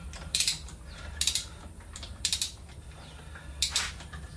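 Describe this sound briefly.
Hand ratchet wrench clicking in short runs of strokes with pauses between, as bolts are worked on an engine.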